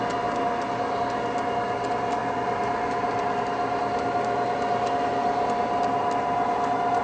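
O-gauge model train running on the layout: a steady electric motor whine over a low hum, with faint irregular clicks from the wheels on the track.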